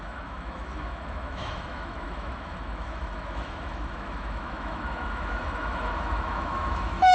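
Stadler Euro6000 electric locomotive hauling a container train toward the platform, its running noise growing steadily louder. A faint rising whine builds over the last few seconds, and just before the end the locomotive sounds a loud horn blast.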